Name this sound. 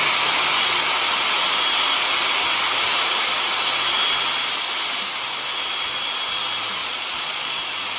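mitre saw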